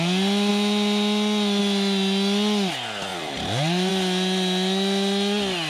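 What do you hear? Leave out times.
Stihl MS 362 two-stroke chainsaw with a 45 cm bar limbing a felled spruce, running at high revs through the cuts.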